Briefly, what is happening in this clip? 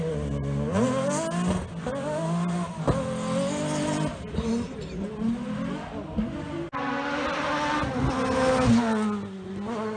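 Rally car engine revving hard at high rpm, pitch climbing and dropping repeatedly with gearshifts and throttle lifts as the car is driven flat out through a loose-surface corner.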